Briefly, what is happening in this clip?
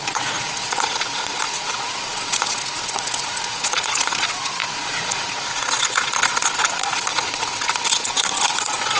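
Scattered small clicks, taps and scrapes of hard plastic housing pieces of a clamp-on current probe being handled and fitted together by hand during reassembly.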